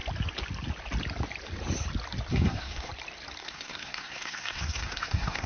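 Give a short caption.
Running water trickling steadily, with irregular low rumbles underneath.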